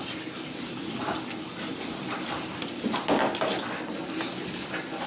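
Ragdoll kittens scampering and pouncing on a hardwood floor, their paws and claws scrabbling against the wooden panelling and curtains, with scattered light knocks and thumps. The loudest knock comes about three and a half seconds in.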